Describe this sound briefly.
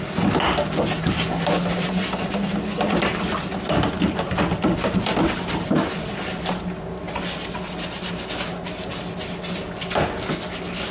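Dishes being hand-washed in a stainless steel kitchen sink: scattered clinks and knocks of crockery against the sink and a plastic tub.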